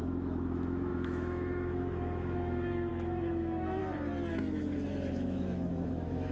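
Motorcycle engines idling steadily, with an engine note that holds level and then falls in pitch about three and a half seconds in, as a vehicle goes past on the road.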